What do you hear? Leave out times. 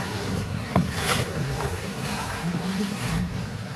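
Electric radio-controlled drift car running on a carpet track, its motor whine rising and falling with the throttle, with a few sharp knocks.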